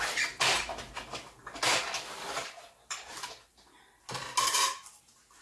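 A few sharp clacks and knocks of hard craft tools and plates being handled and set down, with brief scraping between them, dying away in the last second or so.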